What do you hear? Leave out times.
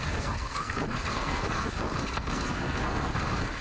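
Mountain bike ridden fast downhill over dirt and rocks: tyres rolling and the bike rattling, with many irregular knocks from hits on rocks and roots, under wind rushing over the action-camera microphone.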